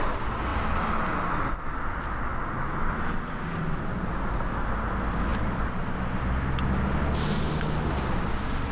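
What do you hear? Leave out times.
Small category 1 ground fireworks going off.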